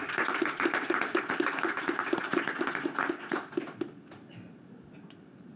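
Audience applauding, with separate claps audible, dying away about four seconds in.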